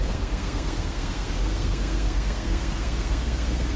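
Steady background hiss with a low hum underneath, and no distinct event.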